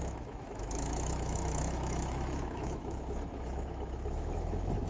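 Mahindra 575 DI tractor's 45 hp four-cylinder diesel engine running steadily as the tractor drives away across the field.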